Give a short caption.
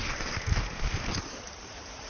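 Shallow creek running over rocks.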